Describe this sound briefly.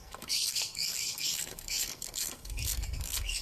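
Ratchet and 8 mm socket undoing the bolts of a concentric clutch slave cylinder: short runs of ratchet clicking, with a few sharp metal knocks.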